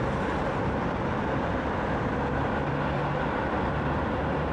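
ChME3 diesel shunting locomotive's six-cylinder engine running steadily as it hauls a rake of coaches slowly forward, with a low engine drone under a general rumble.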